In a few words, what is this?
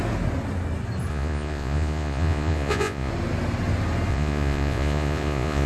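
bus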